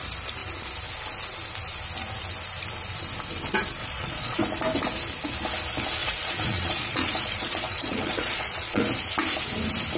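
Sliced onions sizzling as they fry in hot oil in a pot, salted and stirred with a spoon. The spoon scrapes and knocks against the pot several times.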